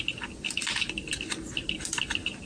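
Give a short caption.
Small screwdriver turning a screw in the plastic fender well of a Traxxas TRX-4 RC truck: light scratchy clicks and crackles of screw and plastic parts being handled, with a few short squeaks.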